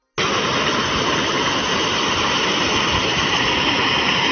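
Fish-pond aerators churning and splashing the water, a steady rushing noise with some mechanical rattle, starting abruptly about a third of a second in.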